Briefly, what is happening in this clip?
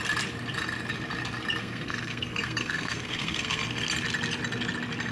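Small toy trains pushed along by hand, their wheels and couplings rattling and clinking, over a faint steady hum.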